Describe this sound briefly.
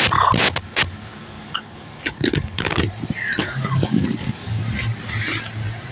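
Handling noise from the camera being moved and covered.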